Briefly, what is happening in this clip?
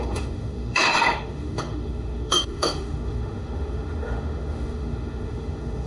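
A metal fork clinking against a glass jar while pickle slices are fished out: a few separate sharp clinks.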